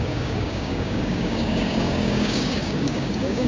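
Steady low engine hum, as of a motor vehicle running, with faint voices in the background.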